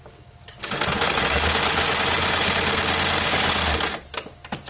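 Electric domestic sewing machine stitching a seam. The motor starts about a second in, runs steadily with a low hum under the fast needle clatter, and stops about four seconds in, followed by a few light clicks.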